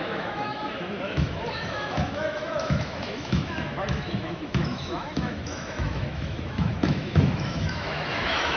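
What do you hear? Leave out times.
A basketball bouncing on a hardwood gym floor as players dribble.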